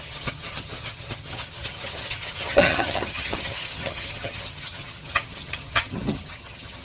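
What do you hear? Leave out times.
Plastic bag rustling and crinkling as a bag-covered hand presses and smooths a soft coconut-mawa sweet mixture into a steel plate, over a steady low hum.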